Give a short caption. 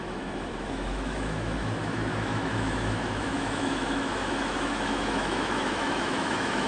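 Red DB Regio Class 612 diesel multiple unit passing close by, its engines running with a steady rumble over the rail noise.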